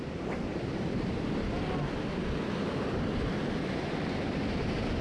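Ocean surf washing in at the shoreline, a steady rush that grows gradually louder.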